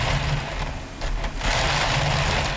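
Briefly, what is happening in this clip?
A Lego Technic turntable ring being pushed around by hand, its plastic beams and gear teeth rattling and scraping over the plastic base in three bursts: a short one.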